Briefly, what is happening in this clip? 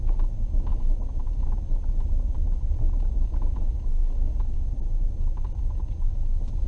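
Ram pickup truck heard from inside the cab while driving: steady engine and road noise at road speed with a faint hum.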